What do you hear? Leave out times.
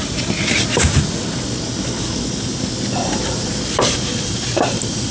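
Wooden blocks being stacked and shifted under a boat hull: a few scattered sharp wood-on-wood knocks.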